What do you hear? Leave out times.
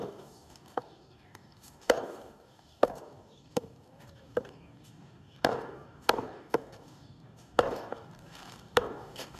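Butcher's cleaver chopping goat meat on a wooden log chopping block.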